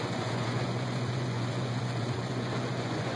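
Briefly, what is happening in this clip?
Heavy rain on a moving car's roof and windshield, heard from inside the cabin as a dense, steady hiss along with wet road noise, over a steady low engine hum.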